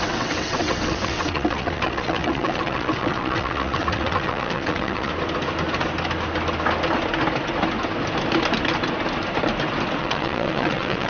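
Miniature railway train running along the track, wheels giving a stream of sharp clicks over a steady mechanical running noise, with a low hum that drops out about two-thirds of the way through.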